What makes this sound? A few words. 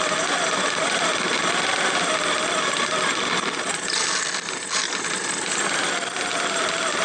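drill press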